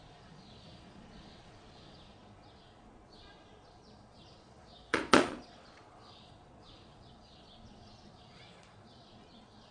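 Two sharp clicks close together about five seconds in, as small steel drill-bit and collar parts are handled, over a faint background of short high chirps.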